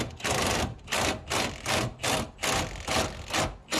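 Impact gun hammering in short repeated pulses, about two to three a second, driving the screw of a scissor jack through a 19 mm socket to force the truck's upper control arm down.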